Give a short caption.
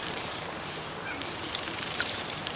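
A flock of small songbirds calling with many short, high, thin chirps.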